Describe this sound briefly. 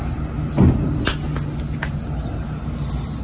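Pressure flaking a jasper point with a metal-tipped pressure flaker.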